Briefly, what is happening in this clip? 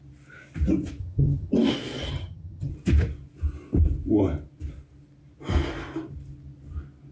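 A man breathing hard during burpees.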